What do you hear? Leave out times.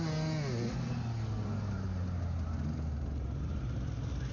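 KTM enduro motorcycle engine running at idle.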